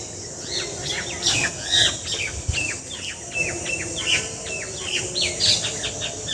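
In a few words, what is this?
birds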